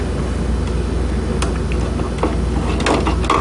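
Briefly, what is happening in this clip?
Light, irregular clicks and taps of a small Phillips screwdriver's tip against a projector's plastic case and vent grille, about eight in all.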